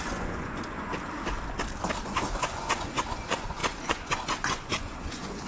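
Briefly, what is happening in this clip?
Wolf King GTR electric scooter rolling down a steep paved path over rough, cracked concrete, with steady rushing noise.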